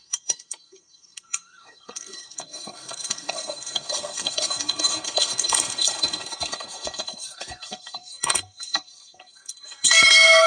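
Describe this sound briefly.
Hand tools being handled on a stopped diesel engine.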